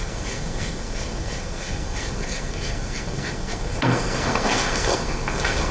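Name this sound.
paintbrush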